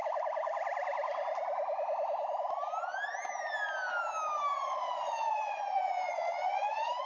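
Police escort siren: a rapid warble for about three seconds, then a slow wail that rises, falls over about three seconds, and rises again near the end.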